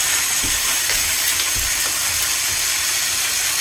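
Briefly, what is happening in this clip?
Battery-powered Plarail toy trains running on blue plastic track: a steady whirring, hissing rattle of small motors and wheels.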